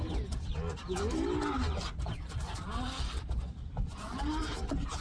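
Dogs growling in play as they tug on rope toys: short, rising-and-falling growly calls, several in quick succession, over a constant low rumble.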